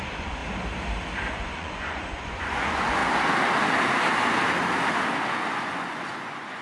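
Vehicle and traffic noise. A deep low rumble changes about two seconds in to a passing vehicle's hiss, which swells to its loudest midway and fades away near the end.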